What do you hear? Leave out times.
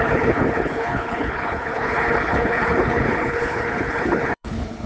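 Electric hub motor of a RadPower RadRover 6 Plus fat-tyre e-bike whining under power on pavement, a stack of tones that climbs slowly in pitch.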